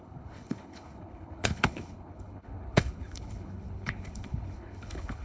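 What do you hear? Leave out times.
Axe blows into firewood.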